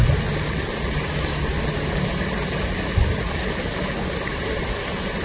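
Steady rush of flowing water, with two brief low thumps, one just after the start and one about three seconds in.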